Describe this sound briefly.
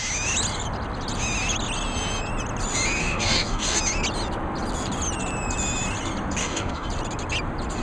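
Western scrub jay nestlings begging for food.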